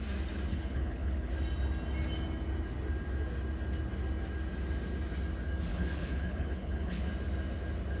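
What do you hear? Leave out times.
Union Pacific SD40N diesel freight locomotives running with a steady low rumble and hum as the train creeps slowly along, a tank car rolling past.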